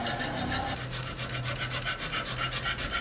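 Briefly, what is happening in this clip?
A few light knocks.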